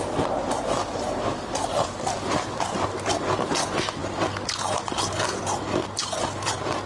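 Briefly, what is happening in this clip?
Close-miked crunching of freezer frost: many sharp crackles and scrapes as packed frost is handled and bitten.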